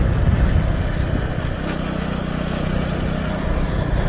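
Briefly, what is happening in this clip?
Motorcycle engine running steadily while riding along at road speed, with wind noise over the microphone.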